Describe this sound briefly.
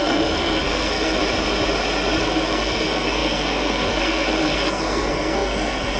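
Handheld butane torch burning with a steady rushing hiss as its flame heats a silver ring's joint for soldering.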